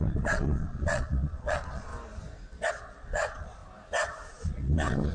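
A dog barking repeatedly in short, sharp barks, roughly one every half second to a second, with a brief gap about halfway through, over a low rumble.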